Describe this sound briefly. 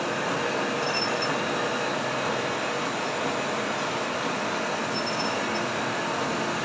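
Gear shaper machine running steadily, its reciprocating cutter shaping the teeth of a 6-module pinion gear.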